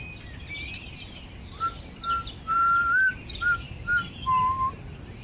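Songbirds singing: high twittering chirps throughout, with a run of short, clear whistled notes, one held longer, in the middle.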